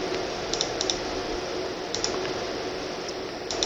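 A few faint computer mouse clicks, spaced a second or so apart, over a low steady hiss.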